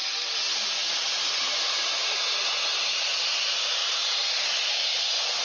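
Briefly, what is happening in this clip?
Class 52 (Kriegslok) steam locomotive blowing off steam from low at the front by the cylinders.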